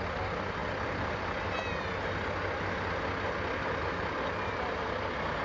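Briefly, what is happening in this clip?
Steady low hum of diesel truck engines idling, under constant background noise.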